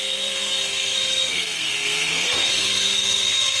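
Toy RC helicopter's electric motor and rotors running with a steady high whine; about midway the pitch sags for a second and then climbs back up.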